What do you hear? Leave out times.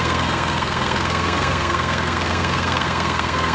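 Polaris Sportsman 700's parallel-twin four-stroke engine idling steadily, with a steady high whine alongside. It is warmed up with its thermostat open and coolant circulating, not overheating, after a head gasket replacement.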